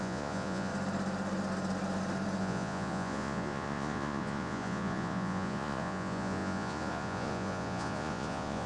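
Small tractor pulling an open passenger tram, its engine running steadily with a constant low hum.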